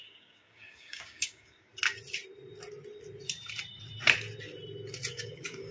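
Sharp clicks and taps of hands handling a smartphone's plastic mid-frame and display assembly, with a low steady hum that starts about one and a half seconds in.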